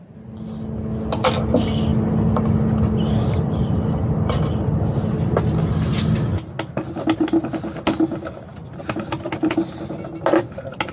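A steady low hum that stops abruptly about two-thirds of the way through, then a run of light metallic clicks and clinks as needle-nose pliers work on the parts of an old cast-iron sewing machine head, with one sharper double clink near the end.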